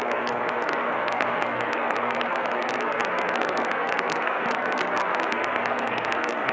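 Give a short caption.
Small training airplane's engine and cabin noise, a steady loud drone inside the cockpit, with frequent crackling clicks.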